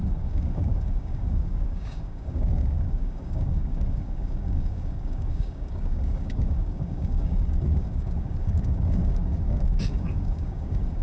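Steady low rumble of a car's tyres on rain-soaked highway pavement and its engine at cruising speed, heard inside the cabin, with the windshield wipers sweeping every few seconds.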